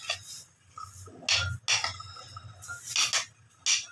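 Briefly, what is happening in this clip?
A metal spoon scraping and clinking against a ceramic plate as boiled chickpeas are pushed off it into a glass bowl.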